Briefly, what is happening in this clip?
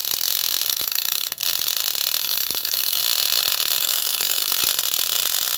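Wire-feed (MIG) welder laying a continuous bead on a steel car frame rail.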